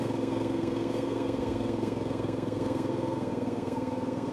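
Small motorcycle engine running steadily at an even speed while riding.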